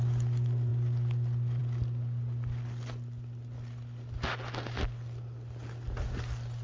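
Rustling and crackling of forest undergrowth during mushroom picking, with two sharp snaps about four and a half seconds in, over a steady low hum.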